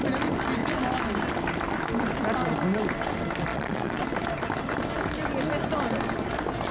santa on corner
santas show ends...